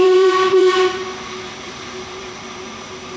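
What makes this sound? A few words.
steam locomotive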